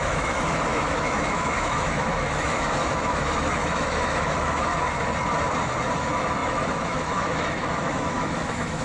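Road traffic, with a car and a van passing and a Fowler steam roller moving away up the road: a steady road-noise rumble that slowly fades.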